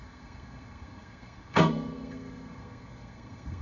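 A BMX bike's single loud metallic clang with a ringing tail, about two seconds in, as it strikes the skatepark's metal or concrete features; a softer thump follows near the end.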